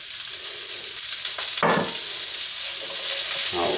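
Chopped onions sizzling in melted butter in a cast iron skillet as they are stirred with a spatula. One sharp knock about two seconds in, and the sizzle grows louder toward the end.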